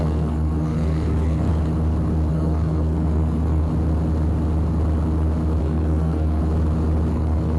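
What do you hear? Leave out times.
Cabin drone of a Dash 8-300's two Pratt & Whitney Canada PW123 turboprops and propellers: a loud, steady roar with a low, even hum of propeller tones that holds without change.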